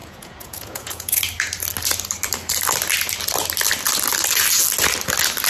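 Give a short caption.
Shiny plastic wrapper being peeled and pulled off a 5 Surprise Mini Brands capsule ball.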